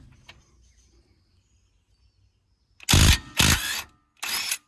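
Cordless impact wrench hammering in three short bursts, starting about three seconds in, as it undoes the 30 mm rear hub (axle) nut. The nut comes off easily.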